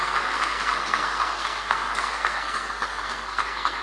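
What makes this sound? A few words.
applause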